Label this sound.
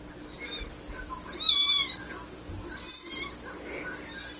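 kitten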